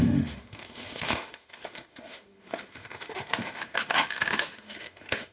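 Plastic blister pack and cardboard card of a die-cast toy car being opened by hand: plastic crinkling and card scratching with scattered clicks, busiest in the middle.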